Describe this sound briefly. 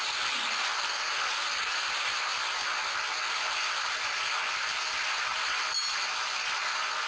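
Tomato-and-green-chilli masala simmering in oil and a little water in a pan, a steady sizzle and bubbling.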